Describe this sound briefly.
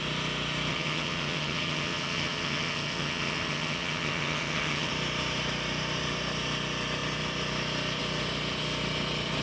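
Portable generator engine running steadily at a constant speed.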